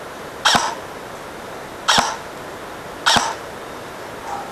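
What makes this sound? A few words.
airsoft gun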